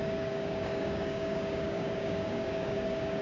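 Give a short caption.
Steady machine noise of airport ground equipment around a parked airliner at the gate: two steady whining tones over an even rushing hum.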